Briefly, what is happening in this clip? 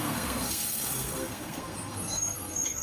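Front-loader garbage truck running.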